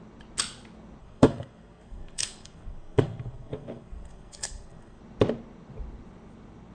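A series of about seven sharp metallic clicks and snaps, irregularly spaced, from a manual pick gun being triggered and laminated-steel Master padlocks being handled on a desk.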